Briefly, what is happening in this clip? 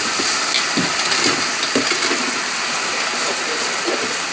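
Wine sizzling and bubbling in a hot metal skillet as it deglazes the browned chicken drippings.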